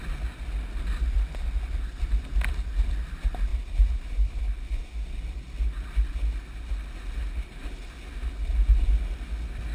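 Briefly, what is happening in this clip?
Wind buffeting the microphone and water rushing and splashing while being towed at speed behind a speedboat across its wake.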